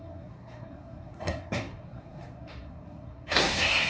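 Two light clicks, then about three and a half seconds in a shop power tool starts up loudly: a hissing run with a steady high whine through it.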